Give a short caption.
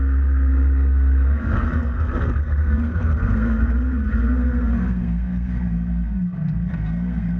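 Polaris RZR XP 1000 side-by-side's parallel-twin engine running hard under racing throttle, its pitch rising and falling again and again as it revs up and backs off.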